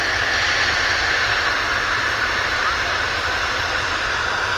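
Jet airliner's turbofan engines running steadily at low taxi power, a continuous rushing noise with a high whine over it.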